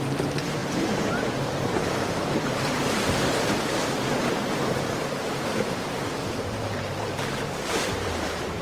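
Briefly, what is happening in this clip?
Boat engines running through the inlet, their pitch rising and falling as the throttle changes, over breaking waves and wind on the microphone.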